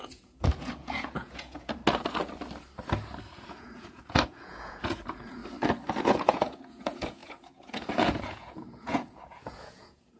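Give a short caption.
A boxed wooden toy train being handled in its plastic-windowed packaging: crinkling and scraping of the plastic and cardboard, broken by sharp clicks and knocks.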